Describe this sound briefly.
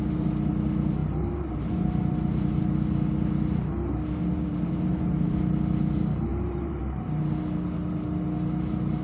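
Solaris articulated city bus heard from inside the cabin.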